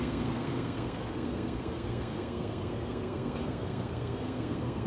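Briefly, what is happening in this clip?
Taiwan High Speed Rail 700T trainset rolling slowly along a station platform, a steady hum of its traction motors and wheels on the rail.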